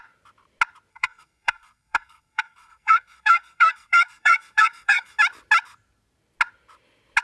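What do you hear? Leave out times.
Turkey pot call of walnut with glass and slate faces, played with a wooden striker, imitating a hen. It gives a run of yelps.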